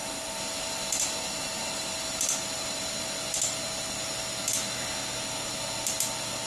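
Computer mouse clicking: about six sharp clicks, each a quick press-and-release pair, roughly one a second, as points of lines are placed in a CAD drawing. A faint steady hum lies beneath.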